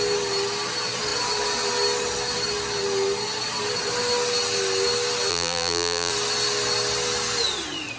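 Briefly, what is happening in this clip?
Corded upright vacuum cleaner running steadily.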